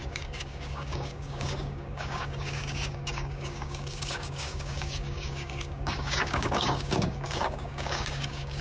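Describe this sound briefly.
Sheets of paper being handled and moved about on a table.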